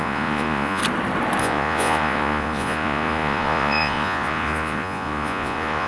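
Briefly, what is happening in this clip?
A road vehicle passing close by.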